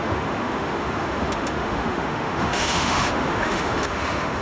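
Fishing reel being cranked as a white sturgeon is brought up beside the boat: a low, steady mechanical winding, with a brief hiss about two and a half seconds in.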